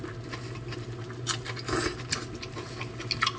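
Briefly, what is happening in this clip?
Close-up eating sounds: slurping noodles and wet chewing, with scattered short clicks and smacks, over a steady low hum and the bubbling of simmering hot pot broth.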